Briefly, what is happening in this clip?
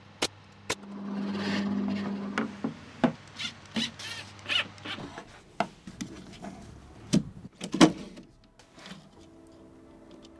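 A series of sharp knocks and clicks.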